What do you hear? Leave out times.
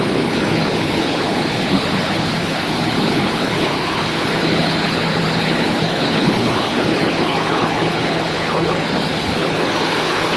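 SunJoe SPX-9009-PRO electric pressure washer running, its high-pressure water jet hissing and splattering against a metal kitchen hood baffle filter to strip off degreaser-loosened grease.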